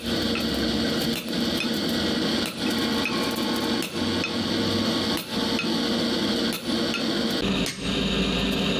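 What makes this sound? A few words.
hammer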